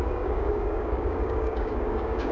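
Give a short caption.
Four-engined Airbus A340-300 jetliner on its take-off run, engines at high power: a loud, steady rumble with a droning tone running through it.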